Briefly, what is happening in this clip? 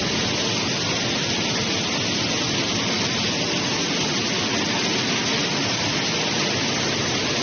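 Vertical vibrating sieve screen running, a loud, steady noise with faint even hum tones beneath it.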